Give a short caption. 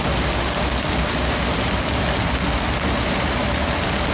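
Light rain falling steadily, with scattered drops tapping on the fabric of a camouflage pop-up photography blind.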